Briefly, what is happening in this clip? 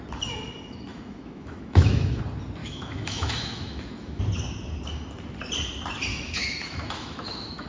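Table tennis rally: the celluloid ball clicking off the rubber paddles and the table in quick exchanges.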